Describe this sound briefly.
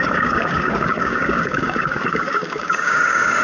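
Scuba diver breathing through a regulator underwater.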